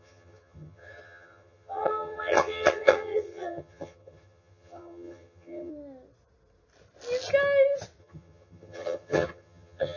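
Short wordless vocal sounds from a girl, two of them falling in pitch, with sharp clicks and crinkles from a clear plastic doll package being handled.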